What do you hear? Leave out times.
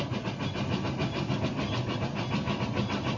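Toy train running on plastic track laid through shallow water, its motor and wheels making a steady whirring with a fast ticking, growing steadily louder as it comes closer.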